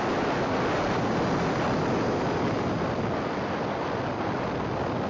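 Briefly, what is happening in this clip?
Steady rushing hiss on the audio of an EasyStar FPV model plane's video feed in flight.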